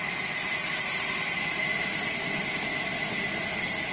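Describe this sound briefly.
Large vertical band saw ripping a teak log lengthwise: a steady loud whine and hiss from the blade cutting through the wood.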